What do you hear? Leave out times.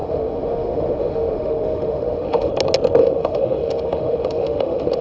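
Bicycle rolling along an asphalt street, with a steady rush of wind and road noise on the bike-mounted camera's microphone.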